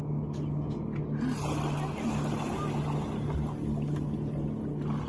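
Humpback whale surfacing right beside the boat: a rush of churning water starts about one and a half seconds in and carries on, over the steady low hum of the boat's idling motor.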